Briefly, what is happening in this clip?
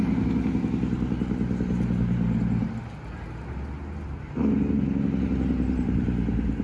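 Semi trucks' diesel engines using their compression-release engine brakes (Jake brakes) as they slow. The engine braking is loud, with several trucks heard in turn and abrupt switches from one to the next.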